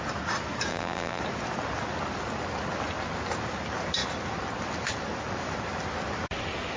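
A metal ladle clinking sharply against an aluminium camping pot, two louder clinks about halfway through and a few lighter ones earlier, over a steady hiss.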